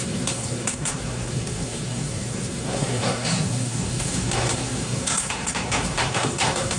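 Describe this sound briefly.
Metal spatulas scraping and clicking against a steel teppanyaki griddle as fried rice is chopped and turned, over a steady sizzle from the hot plate.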